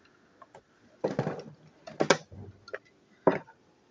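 Two small plastic toy train engines being handled in the hands: a short scuffle about a second in, then a few sharp plastic clicks and knocks as they are picked up and held side by side.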